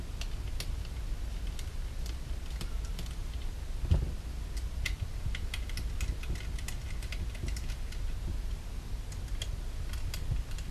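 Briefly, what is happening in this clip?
Scattered light clicks and ticks of small metal screws and parts being handled and fitted into an airsoft gearbox shell.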